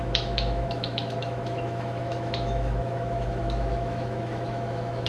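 A steady low hum with a faint steady tone under it, with scattered light clicks and taps of small objects being handled.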